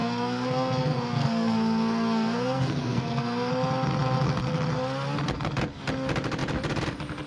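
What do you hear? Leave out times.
Drag race car's engine revving in the staging lanes.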